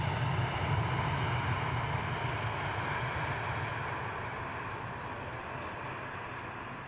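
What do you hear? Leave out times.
Boeing 787 Dreamliner's twin turbofan engines at takeoff thrust during the takeoff roll.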